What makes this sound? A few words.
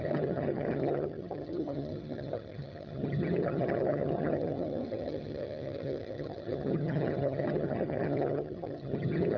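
water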